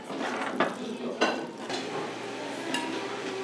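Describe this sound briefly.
Chopsticks mixing sauce-coated cold noodles (bibim-guksu) in a stainless steel bowl.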